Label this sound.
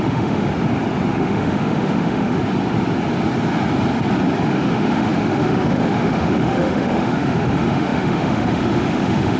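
ocean waves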